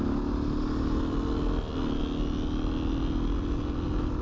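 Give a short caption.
1998 Kawasaki KLR250's single-cylinder four-stroke engine running under way. Its pitch climbs gradually.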